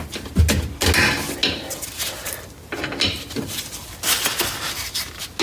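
A ratchet and gloved hands working the bolts of a brake caliper: a few irregular metal clicks and knocks, with quiet handling in between.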